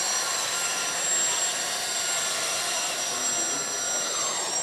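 Hydraulic double pump of a LESU 1/14 RC excavator running with a steady high whine and hiss while the swing motor turns the upper body around. One tone dips in pitch near the end.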